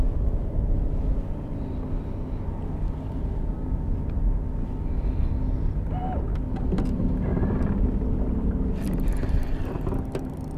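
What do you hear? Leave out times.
Wind rumbling on the microphone over a steady low hum.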